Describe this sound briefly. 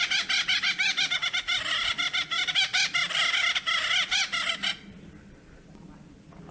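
Acorn woodpecker calling.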